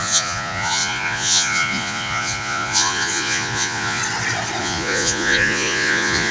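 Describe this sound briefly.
Tractor diesel engines running under load as they haul a trolley piled high with sugarcane, with a steady high squeal over the engine hum.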